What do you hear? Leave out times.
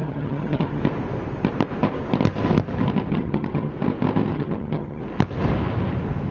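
Aerial fireworks shells bursting in a dense, continuous barrage of rapid, overlapping bangs with no let-up.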